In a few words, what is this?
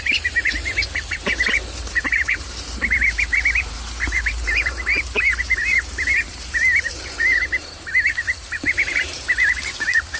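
duck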